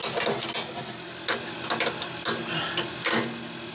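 Socket ratchet working a bolt on a snowblower's metal auger housing: irregular metallic clicks and clinks, about a dozen, over a faint low steady hum.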